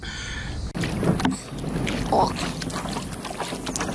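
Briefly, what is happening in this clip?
Kayak paddling on a lake: paddle strokes dipping and dripping and small splashes of water against the hull.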